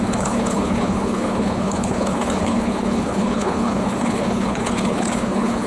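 Typing on a computer keyboard: a few faint, irregularly spaced keystrokes, over a steady low hum.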